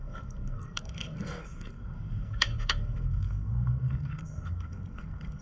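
A person chewing a mouthful of soft tuna mornay and mashed potato, with many small wet mouth clicks and two sharper clicks about two seconds in.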